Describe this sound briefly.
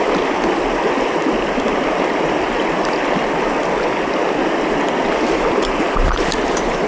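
Shallow river running over stones, a steady rushing of water.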